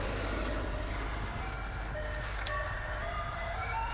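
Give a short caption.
Steady wind rumble on the camera's microphone while cycling at speed through city traffic, with street and traffic noise underneath and brief bursts of hiss.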